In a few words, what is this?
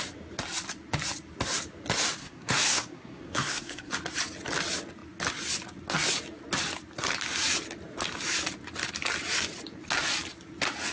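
hand rubbing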